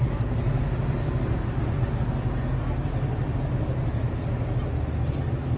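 V8 engine of a first-generation Chevrolet Camaro running with a low, steady rumble as the car rolls slowly past, with no revving.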